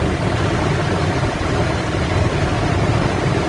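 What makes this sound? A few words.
background noise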